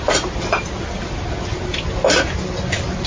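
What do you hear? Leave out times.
Scattered small clinks and taps of steel plates, bowls and tumblers as people eat rice by hand.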